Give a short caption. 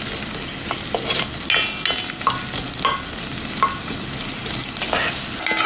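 Sliced garlic and green onion sizzling in olive oil in a pot over low heat, with a wooden spoon stirring and scraping, clicking against the pot.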